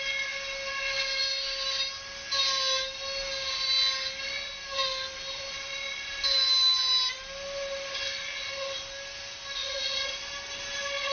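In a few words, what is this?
rotary tool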